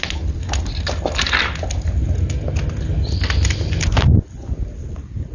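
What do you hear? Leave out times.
Wood fire burning hard in an open-topped steel ring kiln: the flames make a low rumble with frequent sharp crackles and pops.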